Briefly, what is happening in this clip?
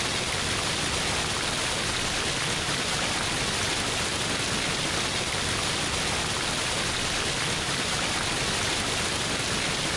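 Steady, rain-like hiss of falling water.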